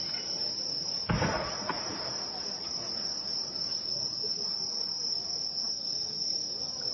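A firework shell fires from its mortar with a loud thump about a second in. Near the end the shell bursts with a sharp crack that opens into a loud low boom. Crickets trill steadily and high-pitched behind it.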